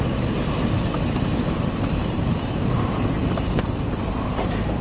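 Steady low rumbling noise of wind buffeting the microphone of a handheld camera.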